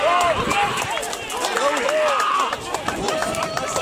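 A few men shouting and cheering together as a goal goes in, with loud overlapping calls that rise and fall.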